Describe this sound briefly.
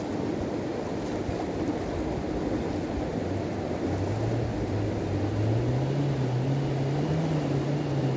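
Shallow mountain creek rushing steadily over stones.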